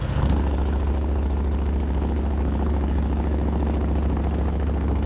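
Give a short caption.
Harley-Davidson Fat Boy's Milwaukee-Eight 114 V-twin being started.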